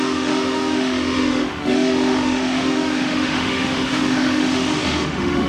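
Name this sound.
steam whistle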